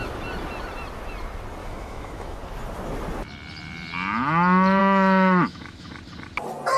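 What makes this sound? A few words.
sheep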